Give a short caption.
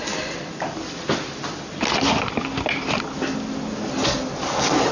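Serrated knife sawing back and forth through a large marrow's tough skin and firm, soap-like flesh in repeated uneven strokes.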